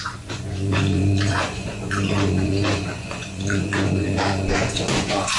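A person chewing crunchy food close to the microphone, with scattered short crisp crunches over a steady low hum.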